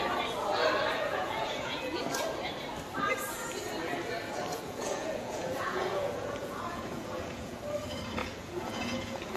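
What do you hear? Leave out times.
Busy London Underground station sound: voices of passers-by echoing in a tiled hall, under a steady mechanical rumble of the long escalator being ridden.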